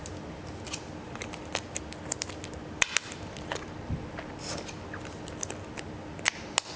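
Disposable electrodes being pushed onto the snap connectors of PhysioFlow cardiac-impedance leads: scattered sharp clicks as the snaps seat, with light handling noise, over a steady low hum.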